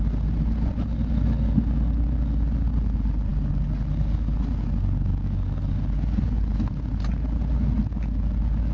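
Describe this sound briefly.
A 4x4's engine running at low speed, heard from inside the cab as it drives over a rough, muddy woodland track, a steady low rumble with scattered short clicks and knocks.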